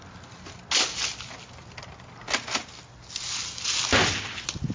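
Nerf blasters firing foam darts: a handful of sharp pops. There is one about a second in, a quick pair near the middle, and the loudest just after four seconds.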